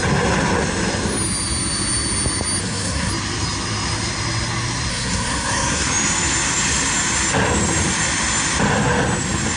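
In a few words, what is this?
jet turbine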